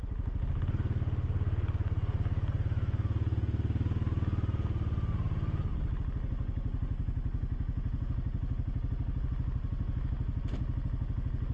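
ATV engine running as the quad is ridden, a steady rapid thrum. It comes in abruptly and is a little louder for the first six seconds or so.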